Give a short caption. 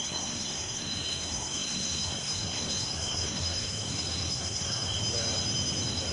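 Tropical forest insect chorus.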